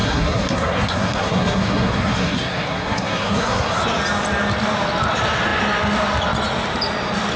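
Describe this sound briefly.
Basketballs bouncing on a hardwood court during warm-ups, with a few sharp bangs.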